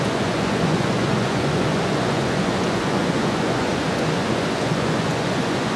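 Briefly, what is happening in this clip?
A river rushing steadily: an even, unchanging noise.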